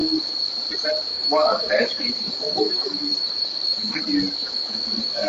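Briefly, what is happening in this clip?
A faint, distant voice speaking off-microphone, heard over a steady high-pitched whine.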